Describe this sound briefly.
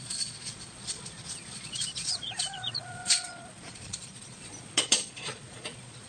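Thin copper tubes clinking and tapping against each other as they are handled and laid in place, in scattered sharp clicks, with a few short pitched calls in the background.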